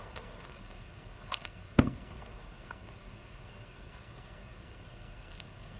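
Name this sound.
handling noise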